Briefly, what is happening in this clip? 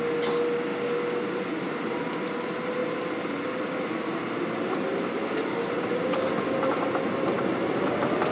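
An airliner's jet engines spooling up to takeoff thrust, heard inside the cabin.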